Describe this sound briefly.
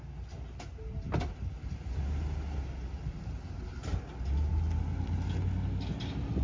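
Small Ford pickup-chassis garbage truck running at idle while a trash cart is tipped into its rear hopper, with a series of sharp knocks and bangs from the cart and hopper.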